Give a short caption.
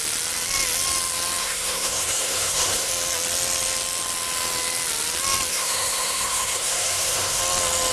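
Old diesel crawler bulldozer running steadily as it pushes snow, a constant mechanical whine over engine noise.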